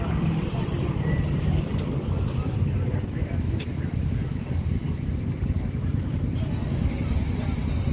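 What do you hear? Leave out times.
Street background noise: a steady low rumble of road traffic.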